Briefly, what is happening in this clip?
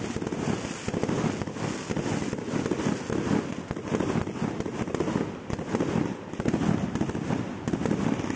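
Witch Doctor 200-shot firework cake firing: a rapid, nearly continuous barrage of shots launching and bursting.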